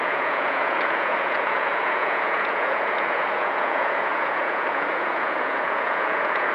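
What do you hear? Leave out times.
O scale model train rolling along the track, heard from a camera riding on the train: a steady rushing rumble of wheels on rail with a faint steady motor hum and a few light clicks.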